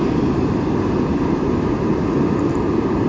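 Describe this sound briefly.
Ocean surf breaking and washing up over the beach sand in a steady rush.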